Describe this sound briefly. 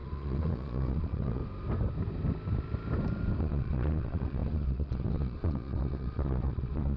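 Wind buffeting the microphone over the low running of a BMW R1150RT's flat-twin boxer engine under way.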